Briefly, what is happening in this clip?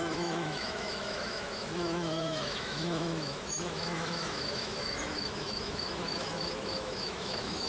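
Bees buzzing.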